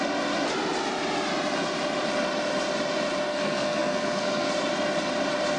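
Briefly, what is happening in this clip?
Industrial machinery running with a loud, steady drone and a whine of several stacked tones.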